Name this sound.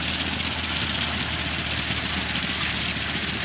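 tractor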